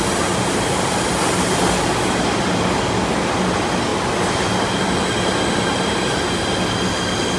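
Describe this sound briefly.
PATH PA-5 subway train running along the station platform: a steady rumble of wheels and running gear with a constant low hum and faint high squealing tones from the wheels.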